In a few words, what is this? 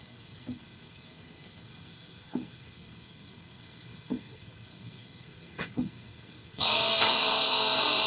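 ABS pump motor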